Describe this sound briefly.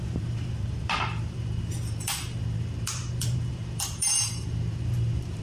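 Glass bowls and dishes clinking and knocking against each other and the countertop, in irregular sharp taps, as ingredients are handled. A steady low hum runs underneath.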